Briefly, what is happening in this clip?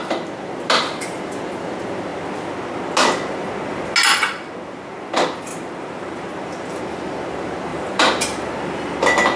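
Metal kitchen tongs clinking against a glass baking dish and glass canning jars as chunks of beef are lifted and dropped in: about a dozen sharp clinks at irregular intervals, a few with a brief ring.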